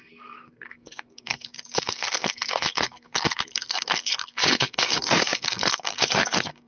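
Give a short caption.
Foil wrapper of a 2015 Certified football card pack being torn open and crinkled by hand.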